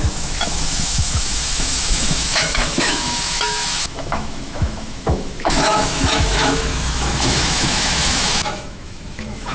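Raw burger patties sizzling on the hot griddle plate of a gas grill, in two spells of a few seconds each that break off abruptly. A metal spatula clicks now and then.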